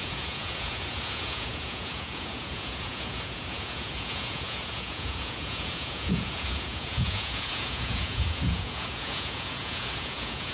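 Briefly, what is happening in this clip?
Airbrush spraying paint.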